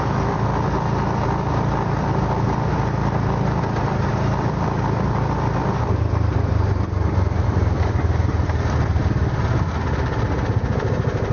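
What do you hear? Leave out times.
Golf cart's swapped-in Honda GX single-cylinder four-stroke engine running under way with its governor bypassed, loud and steady, with road and wind noise.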